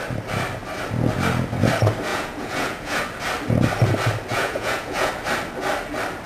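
Sleeping English Cocker Spaniel breathing in quick, rasping puffs while dreaming, about three to four a second, with a couple of low muffled sounds from the dog about one and a half and three and a half seconds in.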